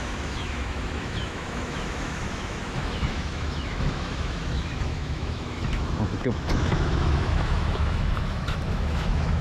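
Steady low rumble of wind buffeting an outdoor camera microphone, with a few faint high chirps over it.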